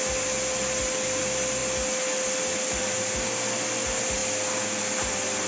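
Stick vacuum cleaner running steadily, a constant motor whine over an even rushing of air.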